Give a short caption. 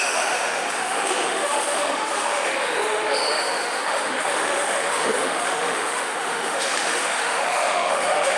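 Busy table tennis hall: ping-pong balls clicking off bats and tables at several tables, over a murmur of voices echoing in the hall.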